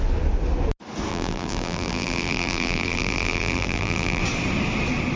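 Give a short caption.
Vancouver SkyTrain running on its elevated guideway, heard from inside the front car as a loud, steady rumble.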